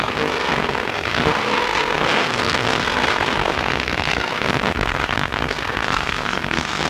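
Battle sound on an old film soundtrack: a dense crackle of machine-gun fire and explosions over a steady hiss, with no single blast standing out.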